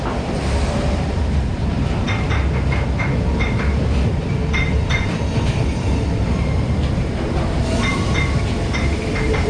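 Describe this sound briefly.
Steady low rumble of a log-flume boat and its ride machinery moving through an enclosed dark section of the ride, with short high clicks and brief tones now and then.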